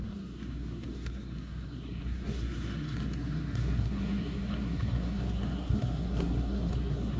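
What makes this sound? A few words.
engine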